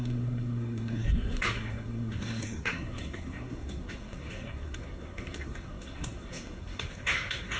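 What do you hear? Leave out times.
Acorns dropping from an oak tree, ticking and clattering through the leaves and landing in scattered single hits.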